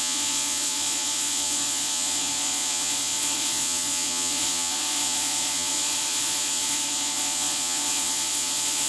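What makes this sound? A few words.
flex shaft tool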